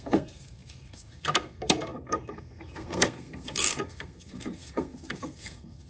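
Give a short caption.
Hand ratchet with a 15 mm socket on an extension, clicking in repeated rasping strokes as it backs out the upper engine mount nuts.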